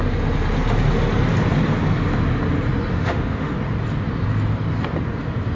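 Oil filler cap being fitted back onto the engine's valve cover, heard as a few light clicks over a steady low rumble.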